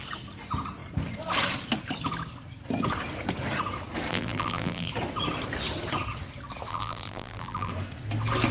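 Water splashing and trickling as a plastic basket of small live fish is dipped and handled in shallow water, with irregular splashes. Short faint calls repeat in the background.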